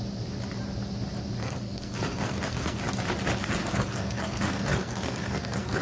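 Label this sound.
plastic bag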